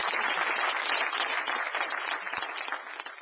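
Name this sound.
applause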